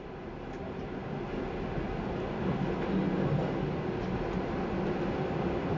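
A train running through the station on the rails, a steady rumble that grows louder over the first few seconds and then holds.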